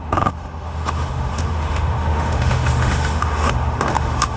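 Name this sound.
airsoft gun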